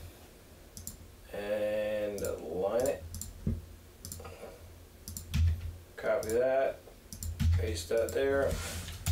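Scattered clicks of a computer mouse and keyboard while a spreadsheet is being edited, some with a dull knock on the desk, and a few short bits of quiet talk in between.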